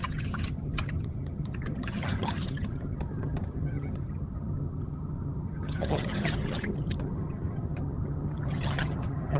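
Water splashing in several short bursts as a hooked smallmouth bass thrashes at the side of a boat while being landed, over a steady low rumble.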